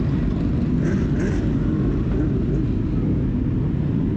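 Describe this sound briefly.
A motor vehicle running steadily: a constant low rumble with no clear change.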